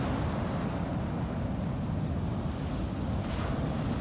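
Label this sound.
ocean waves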